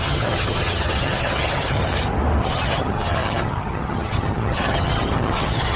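Aerosol cleaner hissing as it is sprayed onto a bare, rusty wheel hub to clean the hub face for a new brake rotor. The spray comes in long hissing bursts, broken by a few short pauses in the second half.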